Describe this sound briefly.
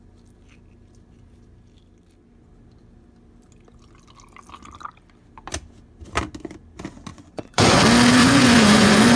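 Electric countertop blender running briefly, blending orange segments with orange juice.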